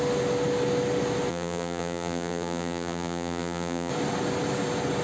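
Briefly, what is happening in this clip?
An 8-colour full-rotary central-impression letterpress running in production, printing laminated tube labels: a steady mechanical whir with a clear, constant hum.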